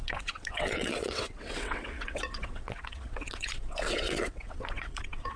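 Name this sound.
eating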